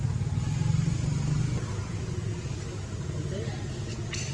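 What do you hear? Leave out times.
A steady low rumble with faint, indistinct voices, and a couple of short sharp clicks later on.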